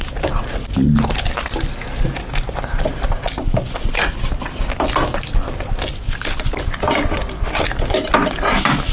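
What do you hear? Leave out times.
Close-up eating sounds: irregular wet chewing, lip smacks and mouth clicks from people eating chicken lollipops and rice with their hands.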